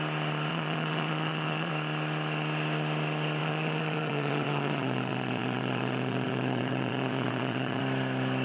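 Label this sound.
fire pump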